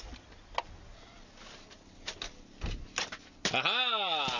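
Knocks, clicks and bumps of a child clambering into a minivan's back seat, with a dull thump about two and a half seconds in. Near the end a loud wordless exclamation follows, its pitch rising and falling twice.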